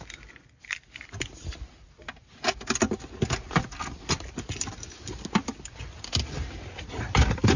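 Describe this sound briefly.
Close handling noise: rustling with a run of sharp clicks, taps and small metallic knocks.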